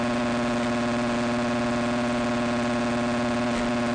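Dirt bike engine revved up and held at a steady high pitch with the throttle twisted open, very loud.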